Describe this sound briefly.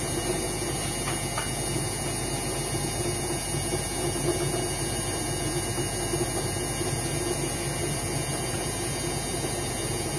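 Front-loading washing machine running: a steady motor hum with a high whine and a few light clicks.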